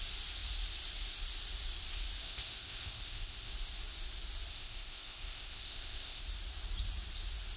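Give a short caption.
Outdoor woodland ambience: a steady hiss with a low rumble underneath and scattered high chirps.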